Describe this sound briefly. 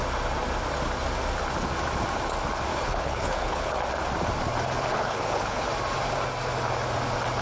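Vehicle engine running steadily, heard from inside the cab.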